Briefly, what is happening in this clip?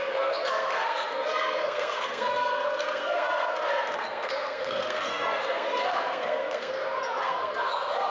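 Basketball game in a gymnasium: a crowd's voices chattering steadily while the ball bounces on the hardwood court, the hall echoing.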